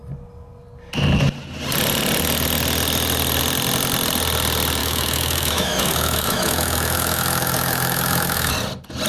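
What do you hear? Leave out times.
Cordless impact driver spinning an internal pipe cutter inside a drain pipe, cutting the pipe down.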